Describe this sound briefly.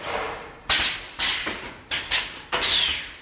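Semi-automatic starch moulding candy line.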